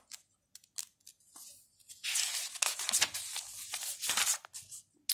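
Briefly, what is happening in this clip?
Thick, stiff pages of a paperback book being leafed through by hand, with paper rustling.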